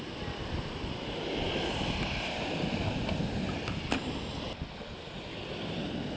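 Wind buffeting the microphone over the wash of breaking surf, with one sharp click about four seconds in.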